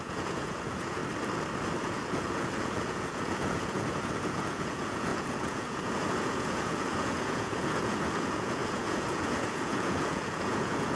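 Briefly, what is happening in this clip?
Yamaha YZF600R Thundercat inline-four sportbike running at motorway cruising speed, heard through a steady rush of wind and road noise.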